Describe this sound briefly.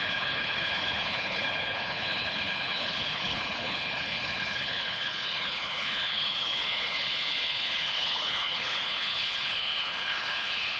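Boeing 727's three rear-mounted Pratt & Whitney JT8D turbofans running as the airliner rolls along the ground past the listener: a steady rushing noise with several high whining tones over it, holding an even level with no surge of power.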